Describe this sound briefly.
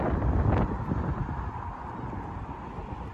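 Cars passing on a road, with wind buffeting the microphone.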